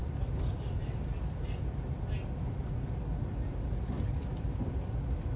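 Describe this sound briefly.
Cabin running noise of a 383-series electric express train under way: a steady low rumble from wheels on rail, with a few sharper knocks.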